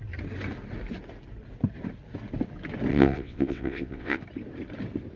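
A fabric backpack rustling and bumping as it is lifted and handled while someone climbs into a car seat, with irregular knocks, the loudest a little after halfway.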